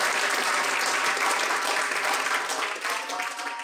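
Audience applauding at the end of a talk, a dense clatter of many hands clapping that fades away near the end.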